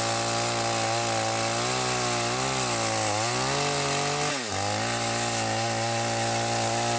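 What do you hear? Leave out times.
Best Green chainsaw running at speed and cutting into stacked firewood logs. Its pitch sags and recovers several times as the chain bites into the wood.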